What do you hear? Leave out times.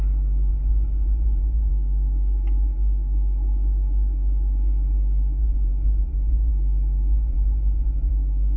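HIMARS rocket launch.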